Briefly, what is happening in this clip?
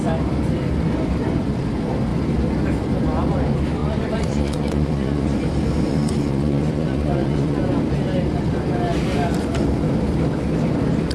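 Inside a small diesel railcar under way: a steady, loud, low rumble of the engine and running gear, with a few brief clicks scattered through it.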